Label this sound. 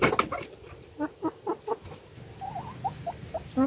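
chicken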